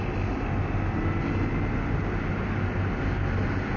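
Steady background noise: a low hum with a faint even hiss, unchanging and with no distinct events.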